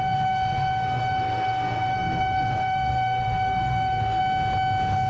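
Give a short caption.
Level-crossing warning siren sounding one loud, shrill, unbroken tone, warning of an approaching train while the barrier is down. Beneath it is the low rumble of waiting motorcycle and car traffic.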